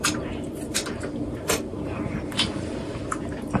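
Wet mouth clicks and smacks from a man licking food off his fingers and chewing: a few short, sharp clicks about a second apart, the loudest a little before the middle, over a faint steady hum.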